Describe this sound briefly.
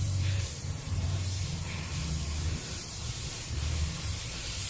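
Wind buffeting the microphone in uneven low rumbles, over a steady high hiss.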